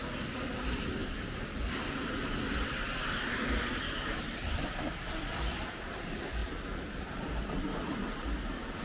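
Steady hiss of pressure-washer hoses spraying water onto cars, swelling for a few seconds partway through, over low, irregular thumps.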